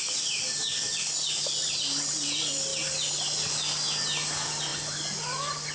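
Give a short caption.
Tropical forest insects.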